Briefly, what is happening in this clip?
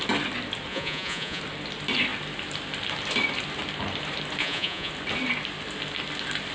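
Breaded chicken nuggets deep-frying in hot oil in a metal kadai: a steady sizzle with scattered crackles. A few sharper clicks come as a metal slotted spoon stirs and turns them in the pan.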